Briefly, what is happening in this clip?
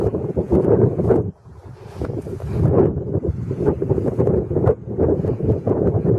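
Wind buffeting the microphone in irregular gusts, a loud rumbling rush that rises and falls.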